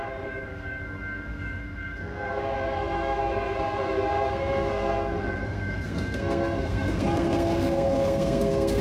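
Diesel freight locomotive's air horn sounding for a road grade crossing in long blasts, with brief breaks about one and a half and five and a half seconds in. The locomotive's engine and wheels grow louder as it approaches and passes near the end.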